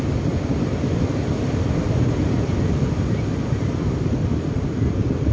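Wind buffeting the microphone, a steady low rumble, over the wash of small waves breaking on the shore.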